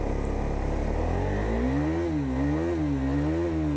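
KTM 390 Duke's single-cylinder engine revving up about a second in, then rising and falling in pitch again and again as the throttle is opened and eased off under load.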